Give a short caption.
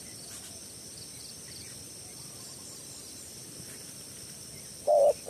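Spotted dove cooing.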